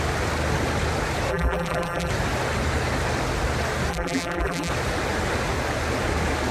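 Steady rush of a small trout stream's flowing water.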